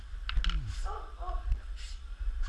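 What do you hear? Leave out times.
Rattan practice sticks clacking together in sharp, irregular strikes during a two-man stick-fighting drill.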